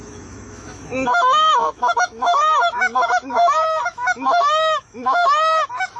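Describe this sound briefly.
Goose honking.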